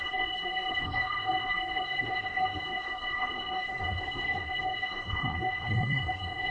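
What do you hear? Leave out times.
Dutch railway level-crossing warning bell ringing steadily as the barriers lower, warning of an approaching train.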